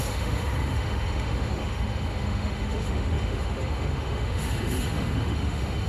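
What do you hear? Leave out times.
Steady low rumble on board the open 1896 Hammond streetcar #578.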